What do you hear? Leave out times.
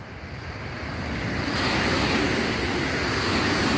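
A JR West Special Rapid electric multiple-unit train passing through at speed without stopping.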